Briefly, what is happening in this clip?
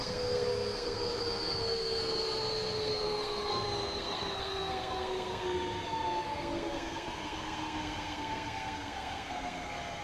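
Seibu 30000 series train, later batch with Hitachi two-level IGBT VVVF inverter, running on board with the motor whine falling steadily in pitch as the train slows on its approach to a station, over a constant low rumble of the wheels.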